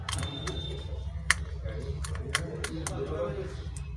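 Irregular sharp clicks and taps, about half a dozen, from a disassembled Xiaomi Redmi 6A being handled and worked apart; the loudest click comes about one and a half seconds in. A steady low hum lies underneath.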